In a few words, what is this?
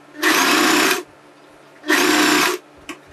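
sewing machine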